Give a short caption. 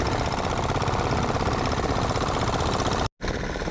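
Outrigger fishing boat's engine running steadily under way, mixed with the rush of its wake water.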